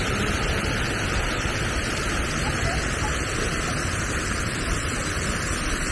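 Steady outdoor background noise: an even hiss with a low rumble beneath, with no distinct events.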